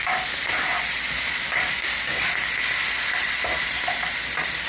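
Halved Brussels sprouts sizzling in hot oil in a skillet, with a steady hiss and irregular sharp clicks and taps as they are stirred with a metal spoon.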